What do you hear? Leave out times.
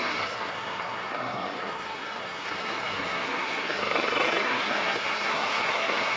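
Steady wind rush over a helmet-mounted camera while riding a Kawasaki KLR250 motorcycle at road speed, with the bike's single-cylinder engine running underneath.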